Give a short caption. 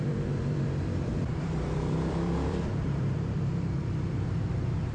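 Suzuki SV650X's V-twin engine with an aftermarket Scorpion exhaust running at a steady cruise, heard on board.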